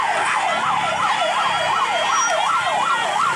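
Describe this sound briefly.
Vehicle siren sounding a fast yelp.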